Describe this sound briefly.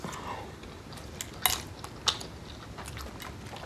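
Soft, close-miked chewing of a mouthful of pasta salad, heard as a few sparse, sharp mouth clicks over a quiet background.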